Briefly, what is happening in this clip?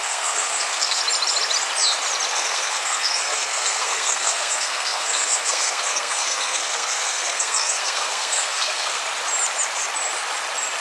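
Steady rushing of running water, like a stream, with short high trilling chirps now and then.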